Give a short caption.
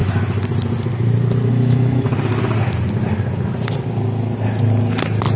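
An engine running steadily with a low hum.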